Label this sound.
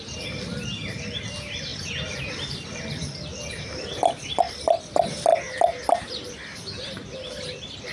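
birds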